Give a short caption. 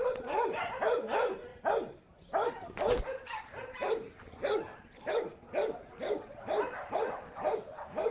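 A pack of dogs barking repeatedly, short barks following one another in quick runs.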